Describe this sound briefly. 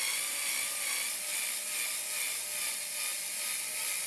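Black+Decker cordless electric screwdriver backing a long screw out of the top of an amplifier cabinet. A few light handling clicks.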